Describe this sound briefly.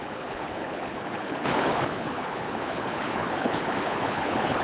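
River water rushing steadily over rapids, an even hiss.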